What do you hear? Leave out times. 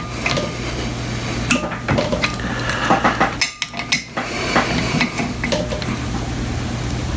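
Inch-pound torque wrench ratcheting and clicking as it tightens the rocker box nuts on a Harley-Davidson Shovelhead cylinder head to 145 inch-pounds, with metal clinks of the socket on the nuts. Irregular sharp clicks come in clusters over a steady low hum.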